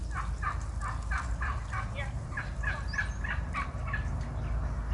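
Turkeys calling in a rapid run of short, falling notes, about four a second, stopping about four seconds in.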